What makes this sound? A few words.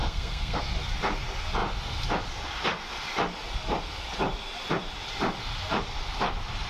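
steam locomotive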